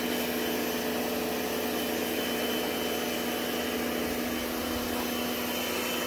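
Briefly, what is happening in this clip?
An electric motor running steadily under load, a constant whine over a hiss.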